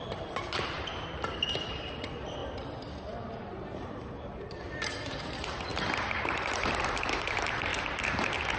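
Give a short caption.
Badminton rally.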